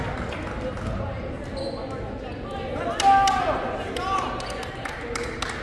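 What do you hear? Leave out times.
Volleyball rally in a large, echoing gym: players' voices calling out over one another and the ball thudding off hands and the floor.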